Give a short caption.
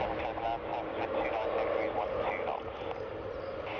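KLM Embraer 190 airliner's twin GE CF34 turbofans running as it rolls along the runway after landing, with a steady engine tone.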